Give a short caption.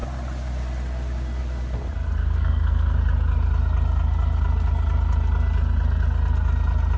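Yanmar 320 hp marine diesel engine idling, heard at its wet exhaust outlet as cooling water pours out.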